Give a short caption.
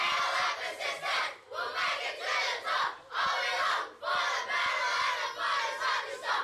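A team of boys about ten years old shouting together in loud bursts with short breaks.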